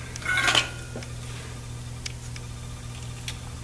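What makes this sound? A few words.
wire handling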